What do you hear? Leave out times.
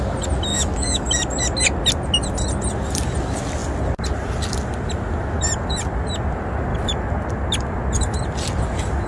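Eurasian nuthatches and other small wild songbirds calling, many short high chirps coming in quick runs through the whole stretch, over a steady low rumble.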